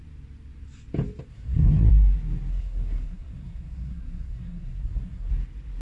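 Low vehicle rumble heard from inside a car cabin, with a sharp knock a little over half a second in, then a loud surge of deep rumble about one and a half seconds in that settles to a steady drone.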